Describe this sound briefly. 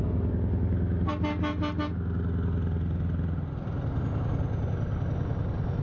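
Scania V8 truck engine running loud alongside at motorway speed, a steady low drone whose pitch shifts a few times.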